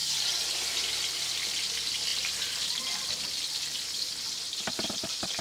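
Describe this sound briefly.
Pieces of marinated poa fish frying in hot oil in a karahi, a loud steady sizzle.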